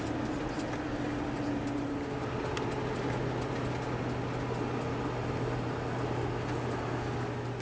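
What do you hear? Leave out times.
Steady engine drone and road noise inside the cab of a large diesel vehicle at highway speed.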